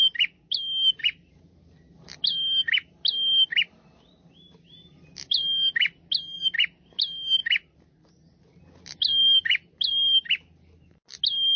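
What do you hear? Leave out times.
A caged tailorbird (prenjak) calling over and over in loud, sharp groups of two or three notes.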